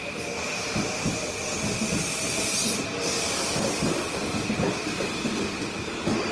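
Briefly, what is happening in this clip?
Metro-North M8 electric multiple-unit train pulling out of the station. Its electric drive whines, rising slowly in pitch as it accelerates, and wheel clatter and knocks grow louder as the cars pass close by.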